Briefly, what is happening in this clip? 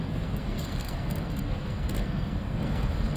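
Steady low outdoor rumble, with two sharp snaps from a rope-pulled pole pruner being worked overhead.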